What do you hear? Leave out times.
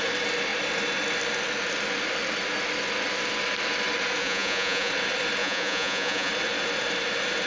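Pfaff 3338 automatic bartack sewing machine running: a steady mechanical whir with a hum, broken by a few short gaps.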